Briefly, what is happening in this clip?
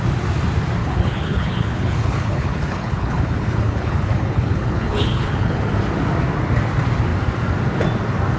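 Steady low rumble of idling engines and street traffic.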